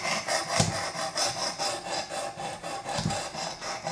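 Knife sharpening on a Work Sharp Precision Adjust guided sharpener: its coarse 320-grit diamond plate rasping along the clamped blade's edge in quick, repeated back-and-forth strokes.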